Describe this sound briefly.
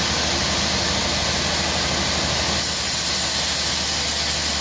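Large sawmill band saw running and cutting lengthwise through a log: a steady, loud machine noise of blade and motor.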